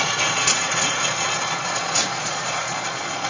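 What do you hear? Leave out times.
Lionel toy train log loader accessory running: a steady electric motor hum under a continuous rattle, with irregular sharp clicks from the mechanism.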